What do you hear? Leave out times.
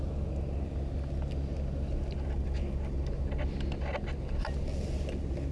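Pilatus PC-7's PT6A turboprop engine and propeller running steadily at low power, heard from inside the cockpit as a constant low hum.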